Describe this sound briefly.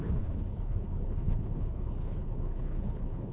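Inside a London bus: steady engine and road rumble.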